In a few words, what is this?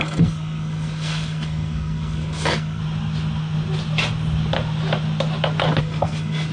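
kitchen tap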